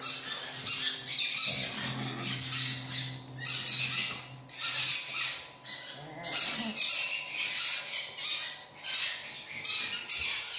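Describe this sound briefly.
Small parrots squawking.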